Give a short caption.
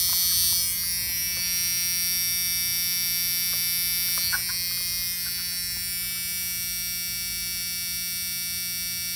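Malfunctioning GlowShift aftermarket gauge giving off a steady electrical buzz with a high-pitched whine over it, with a few faint clicks from handling.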